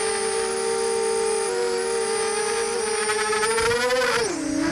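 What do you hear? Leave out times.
FPV quadcopter's electric motors and propellers whining, heard close up from the onboard camera.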